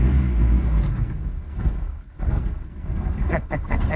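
Honda Civic EK's four-cylinder engine running shortly after a rough cold start, warming up so it will keep running. The level dips briefly a little over two seconds in.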